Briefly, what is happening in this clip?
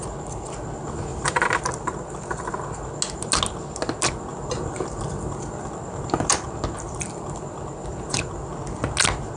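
Clear glitter slime being pressed and poked by hand, giving sharp, irregular pops and clicks, a couple of dozen spread unevenly, over a faint steady hiss.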